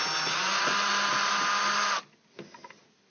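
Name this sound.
hammer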